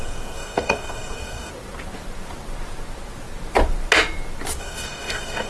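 Plastic snap-fit clips of a Huion Kamvas 22 Plus pen display's back cover clicking as a flathead screwdriver pries along the seam: faint ticks about half a second in, then two sharp snaps a fraction of a second apart a little under three and a half seconds in, followed by lighter ticks.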